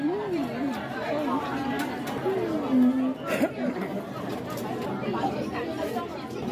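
Indistinct chatter of many diners talking at once in a busy restaurant dining room, with a nearby voice standing out now and then, and a single sharp click about three and a half seconds in.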